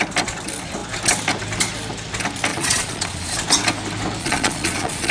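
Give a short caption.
Galloway 5 HP single-cylinder hit-and-miss gas engine running.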